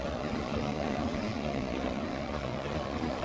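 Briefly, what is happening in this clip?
A train running past on rail track.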